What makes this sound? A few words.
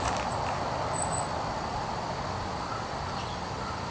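book page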